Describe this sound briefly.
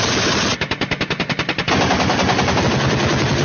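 Automatic cannon fire from a BMPT-72 tank support vehicle's twin 30 mm autocannons. The firing is dense and sustained.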